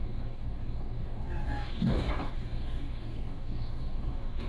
Shalun Line, Guiren District - In the train compartment
from Shalun Station to Chang Jung Christian University Station
Guiren District, Tainan City, Taiwan